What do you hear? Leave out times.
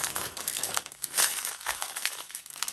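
Plastic bags of diamond painting drills crinkling as they are handled and squeezed together to go into a larger plastic bag.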